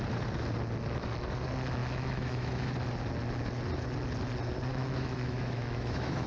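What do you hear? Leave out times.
Electric four-propeller hoverbike (Hoversurf Scorpion-3) hovering, its propellers giving a loud, steady drone with a low hum.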